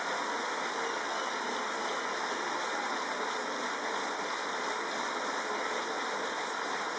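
A large audience applauding: a steady, dense wash of clapping.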